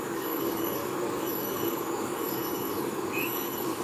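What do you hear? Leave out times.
Steady background of insects trilling in even pulses over a low, constant hum.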